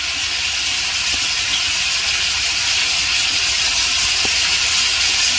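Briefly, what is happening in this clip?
A loud, steady, even hiss with a faint low rumble beneath it, cutting in suddenly.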